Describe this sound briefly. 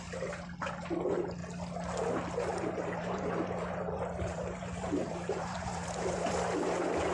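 Small sea waves washing against shore rocks, water splashing and trickling back between the stones. The wash comes in several swells.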